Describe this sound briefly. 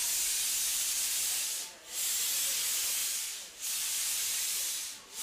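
LMS Stanier Black Five steam locomotive 44932, a two-cylinder 4-6-0, starting away with its cylinder drain cocks open.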